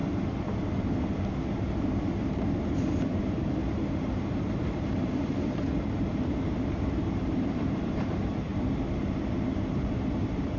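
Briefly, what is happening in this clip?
Steady in-flight cabin noise of a Boeing 737-800 heard from a window seat: an even rush of air and engine drone with a steady low hum, unchanging throughout.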